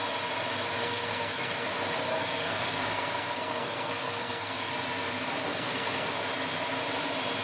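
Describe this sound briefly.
Electric marble floor grinding and polishing machine running steadily on a stone floor, a constant machine noise with a steady whine of several held tones.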